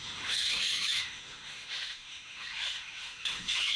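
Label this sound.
bird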